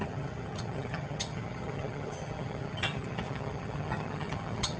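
Wooden chopsticks tapping and scraping now and then against a stainless steel pan as chicken wings simmer in a Coca-Cola sauce, a few light clicks over a steady low hum.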